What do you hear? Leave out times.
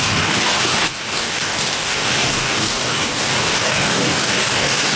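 Steady rain falling on walls and hard surfaces during a night rainstorm.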